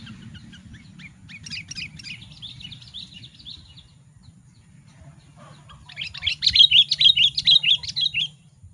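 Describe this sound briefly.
Sooty-headed bulbul singing.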